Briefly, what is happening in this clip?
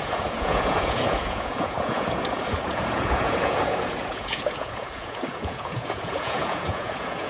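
Water sloshing and lapping in a muddy waterhole as elephants stand and lie in it, coming in soft swells. Wind buffets the microphone with an irregular low rumble.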